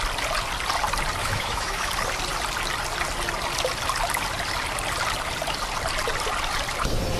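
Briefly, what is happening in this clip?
Water in a small stream trickling softly.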